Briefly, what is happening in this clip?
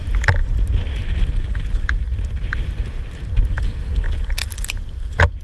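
Snowboard riding through powder snow, heard through a steady low wind rumble on a pole-mounted action camera's microphone, with a few sharp knocks.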